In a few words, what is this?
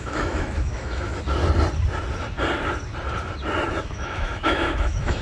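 breathing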